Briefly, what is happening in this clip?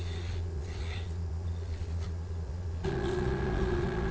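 Hands kneading and patting a soft ball of tofu doughnut dough over a glass bowl: faint soft rubbing, over a low steady hum.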